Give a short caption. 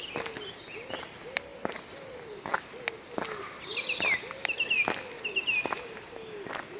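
Several songbirds singing and chirping all around, with steady footsteps on a paved path at walking pace.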